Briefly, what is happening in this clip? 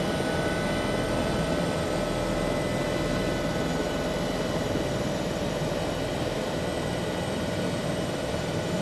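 Airbus H145's twin Safran Arriel 2E turboshaft engines and rotor running up after start, heard from inside the cockpit.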